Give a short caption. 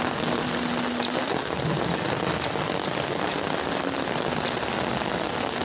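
Heavy rain falling steadily, a dense even hiss with scattered sharp ticks of single drops.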